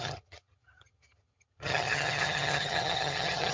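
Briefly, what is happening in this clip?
Scroll saw running steadily while its fine blade cuts thin wood: a motor hum under a buzzing, hissing cut. The sound stops abruptly a few times and starts again.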